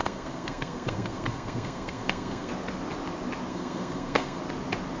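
Light, irregular small clicks and taps, a few a second, with one sharper click about three-quarters of the way through.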